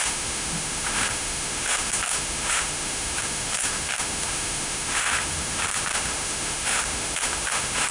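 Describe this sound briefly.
A 6x6 Rubik's cube's plastic layers being turned by hand through an edge-flip algorithm: faint, quick clicks and clacks, about fifteen in irregular bunches of one to three.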